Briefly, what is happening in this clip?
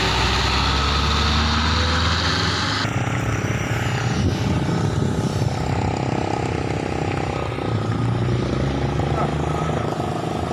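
Loaded dump truck driving past close by.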